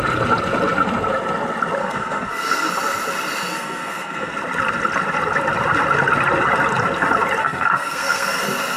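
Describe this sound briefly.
Underwater sound of scuba breathing through a regulator.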